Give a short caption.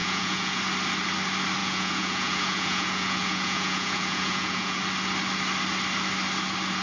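Heavy road-construction machinery's diesel engine running at a steady speed, with an even hum that does not change.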